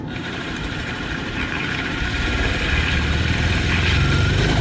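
Vortex Stirrer Turbo paint mixer's motor starting up and spinning a bottle of separated paint to blend it: a steady whirring hum that grows louder as it is turned up, with a deeper hum joining about three seconds in.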